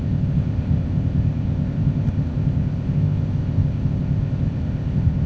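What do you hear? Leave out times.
Steady low rumble of jet engines and airflow heard inside the cabin of an Airbus A380 in flight, the Engine Alliance GP7200 turbofans running evenly in the climb after takeoff.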